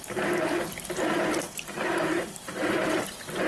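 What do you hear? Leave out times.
Brastemp Eggo 1 kg mini washer agitating a load of tablecloths in its final rinse.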